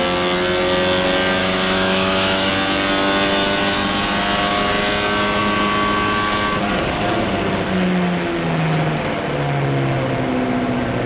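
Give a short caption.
Vintage MG race car's four-cylinder engine heard from on board at racing speed. It is held at high revs and slowly climbs for most of the stretch.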